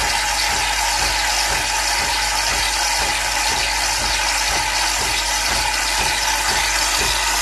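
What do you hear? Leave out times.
Nespresso Lattissima Touch frothing milk: the machine runs with a steady, unbroken hiss and hum as frothed milk pours from its milk spout into the glass.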